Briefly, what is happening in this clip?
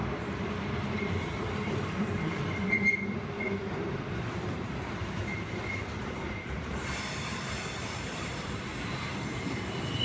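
Container wagons of a freight train rolling past on a downhill grade.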